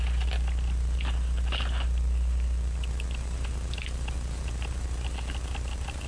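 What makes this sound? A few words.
hand tools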